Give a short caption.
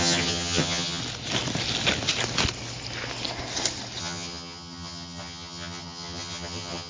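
Soft rustling of leaves and soil with scattered light clicks and scrapes as gloved hands work around the base of a newly planted hydrangea. A faint low steady hum runs underneath through most of it.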